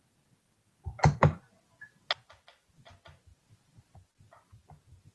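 Computer keyboard typing and clicking: a few loud clicks about a second in, then a run of lighter keystrokes that grows fainter.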